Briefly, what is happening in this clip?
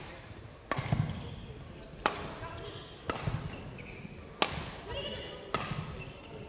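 A long badminton rally.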